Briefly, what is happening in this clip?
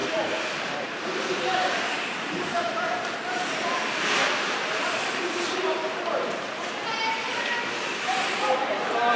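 Unintelligible shouts and calls from spectators and players in an indoor ice hockey rink, scattered through the whole stretch, with occasional thuds from play on the ice.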